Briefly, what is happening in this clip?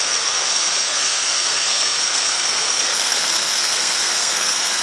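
Waterfall about 3 m high pouring into its plunge pool: a steady, unbroken rush of falling water. A steady high-pitched tone runs through it.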